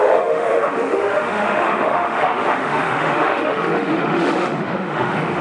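F-16 fighter jet's single turbofan engine heard in flight as it manoeuvres overhead: a loud, steady rushing jet noise.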